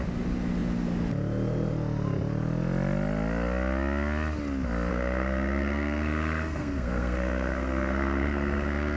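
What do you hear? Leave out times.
CFMoto 400NK motorcycle engine under way.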